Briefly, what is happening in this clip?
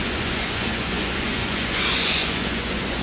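Steady hiss of background noise.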